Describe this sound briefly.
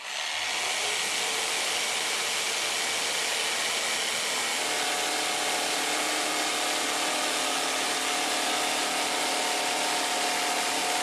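Bosch green-line electric jigsaw starting up and cutting through plywood.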